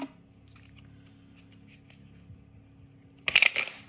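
A deck of oracle cards being handled and shuffled: a short, dense burst of card riffling near the end, after a quiet stretch with a low steady hum.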